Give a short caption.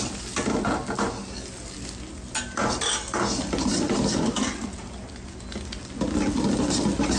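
Metal ladle scraping and clanking against a steel wok as egg, onions and mushrooms are stir-fried, over a steady sizzle.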